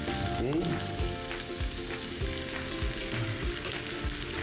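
Broccoli and carrot strips sizzling in oil in a frying pan, a steady hiss, with one sharp tap near the end.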